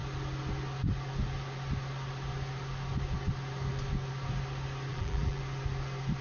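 Irregular soft low knocks and bumps from handling the plastic tip of a pressure washer lance while a small pick works at its rubber O-ring, over a steady low hum. The loudest knocks come about a second in and again near the end.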